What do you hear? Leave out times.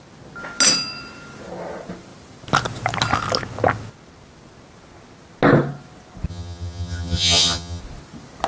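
Close-miked crunching and crackling noises, several loud bursts separated by quiet gaps.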